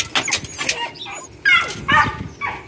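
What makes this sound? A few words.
dog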